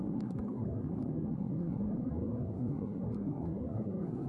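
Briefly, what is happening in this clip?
Steady cabin noise of an Airbus A320-232 in flight on approach with flaps extended: a low rumble of airflow and its IAE V2500 turbofan engines, with a faint steady hum and a few light ticks of cabin rattle.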